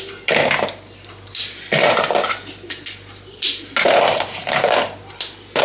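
Bars of chocolate being snapped into pieces by hand: a series of sharp cracks, roughly one a second.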